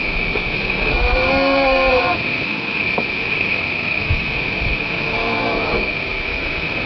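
Two short beaver calls, one about a second in and another about four seconds later, each arching up and then down in pitch, over a steady high drone.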